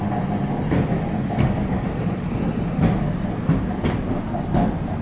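Heritage electric tramcar on street rails: a steady low rumble with a few irregular sharp clicks and clacks from the wheels on the track.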